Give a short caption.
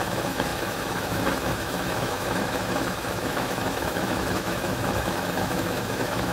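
Steady rain, a faint even hiss of falling water.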